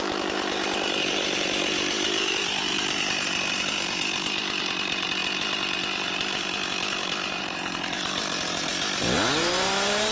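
STIHL 026 Pro two-stroke chainsaw idling steadily, then revved up near the end with a sharp rise in pitch.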